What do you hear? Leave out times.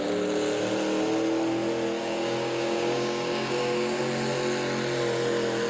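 V-8 engine of an antique Farmall pulling tractor, running at full throttle under the load of a weight-transfer sled. The engine note holds steady.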